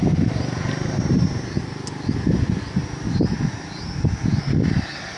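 Wind buffeting the microphone in low, uneven gusts, with a few faint, short, high chirps now and then.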